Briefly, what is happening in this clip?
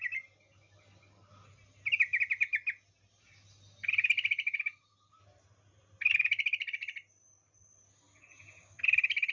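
Yellow-vented bulbul (trucukan) calling.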